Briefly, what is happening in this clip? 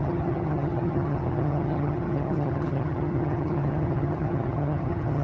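Cabin noise of a Boeing 737-800 in flight: a steady drone from its CFM56-7B turbofan engines and the airflow, with a constant low hum.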